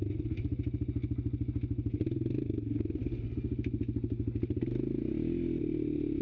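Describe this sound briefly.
Quad bike engine, heard close from the rider's position, running with the revs rising and falling repeatedly.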